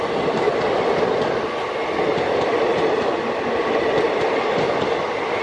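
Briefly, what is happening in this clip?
Passenger coaches of an Indian Railways express rolling past close by at speed. A steady rumble mixes with rhythmic wheel clatter and a steady hum.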